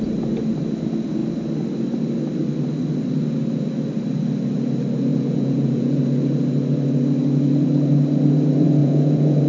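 Steady low engine drone holding a few fixed pitches and slowly growing louder, like a motor approaching, with a faint steady high whine above it.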